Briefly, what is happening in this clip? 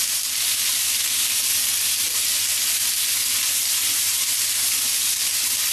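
Thin slices of raw pork sizzling loudly and steadily in hot oil in a nonstick frying pan, freshly added and being stirred and spread with wooden chopsticks, with a few light clicks of the chopsticks against the pan early on.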